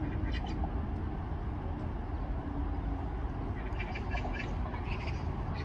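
Eurasian coots giving short, sharp calls in several small clusters over a steady low rumble of traffic.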